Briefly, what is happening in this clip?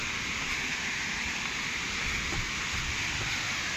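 Benlidere waterfall: a steady rush of falling, splashing water, with irregular low thumps underneath.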